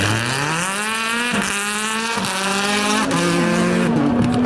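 Skoda Octavia rally car accelerating hard. Its engine note climbs for about a second and a half, then steps through gear changes and holds steady pitches as the car pulls away.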